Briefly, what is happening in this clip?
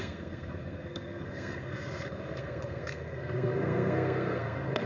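Metal spoon clicking and scraping against a ceramic bowl a handful of times.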